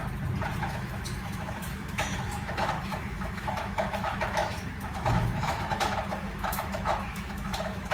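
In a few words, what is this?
crochet hook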